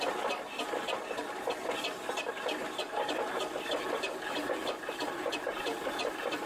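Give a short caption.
Steam traction engines driving past one after another, running with a fast, even mechanical clatter.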